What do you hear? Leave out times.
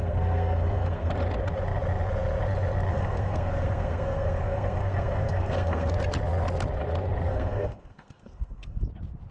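Diesel engine of a Yanmar mini excavator running steadily while its boom works a lifting strap, with a few knocks along the way.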